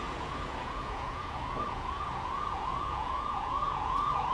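A siren in a rapid yelp, its pitch rising and falling about three times a second.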